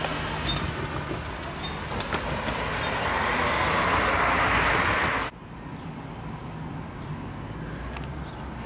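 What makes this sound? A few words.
crossing bell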